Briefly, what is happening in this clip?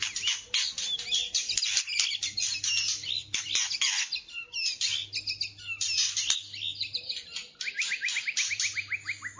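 White-rumped shamas, female and male, calling and singing.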